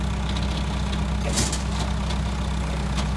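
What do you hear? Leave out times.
Ingersoll-Rand RT-708G rough-terrain forklift's engine running at a steady idle as the forklift creeps down a tow truck's tilted bed with a skid steer on its forks.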